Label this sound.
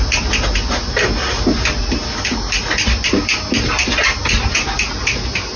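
clicks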